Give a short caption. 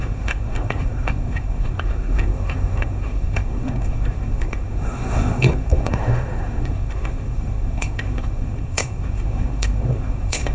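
Small screwdriver and plastic camcorder casing parts clicking and tapping as tiny screws are undone and the parts are worked apart.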